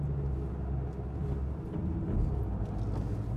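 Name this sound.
pickup engine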